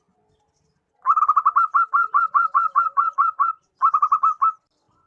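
Female zebra dove calling for a male: a fast run of about a dozen short, clipped coo notes, roughly five a second, then after a brief break a shorter run of about five more.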